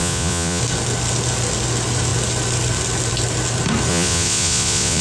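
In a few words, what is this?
deep frying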